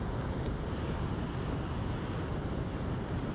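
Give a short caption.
Ocean surf washing against a rocky shore, steady, mixed with wind buffeting the microphone.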